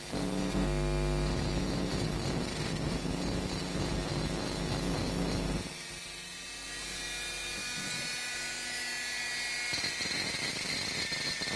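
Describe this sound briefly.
A 'tuner' rotary grinder with a long burr grinding inside the exhaust port of a motorcycle's aluminium cylinder head, porting it and clearing carbon: a steady high whine with a fast pulsing as the bit cuts.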